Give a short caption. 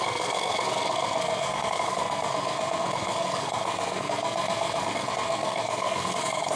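Honda Tact AF24 scooter's small two-stroke engine running steadily, with the loud intake noise of its newly fitted aftermarket air cleaner.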